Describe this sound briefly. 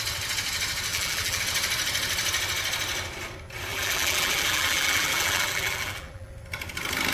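Wood lathe spinning an off-centre Nargusta scoop blank at speed while a hand-held turning tool cuts it: a fast, chattering cut of interrupted contact.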